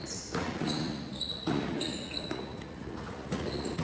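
Basketball being dribbled and bounced on a hardwood gym court, with repeated short, high squeaks of sneakers on the floor.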